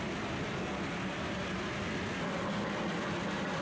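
Steady running noise of the Darjeeling Himalayan Railway's steam-hauled train, heard from inside the passenger coach as an even, continuous rumble and hiss.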